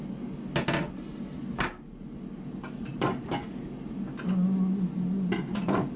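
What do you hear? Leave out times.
Clattering knocks of a glass serving board being set down and shifted on a wooden table, five or so sharp strikes, over the steady hum of an air fryer running.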